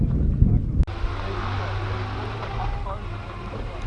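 A car engine running steadily nearby, with crowd chatter in the background. The sound changes abruptly about a second in.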